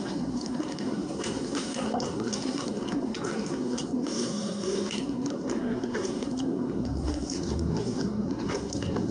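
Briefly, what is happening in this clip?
A person chewing and biting food close to the microphone, with scattered small crunches and clicks over a steady low hum.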